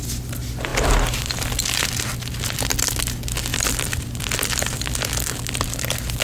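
Hands squeezing and crumbling chunks of dyed gym chalk, a dense run of dry crunches and crackles as the pieces break up, with heavier crushing squeezes about a second in and again near the end. A steady low hum sits underneath.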